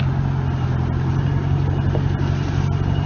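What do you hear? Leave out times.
Heavy truck engine running steadily at low speed under load.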